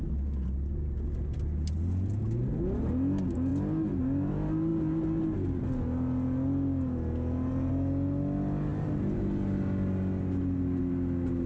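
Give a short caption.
VR6 narrow-angle six-cylinder engine and exhaust of a Volkswagen Golf Mk2, heard from inside the cabin while driving.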